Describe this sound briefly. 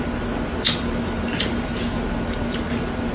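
A person chewing food.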